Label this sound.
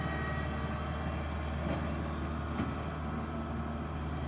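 combine harvester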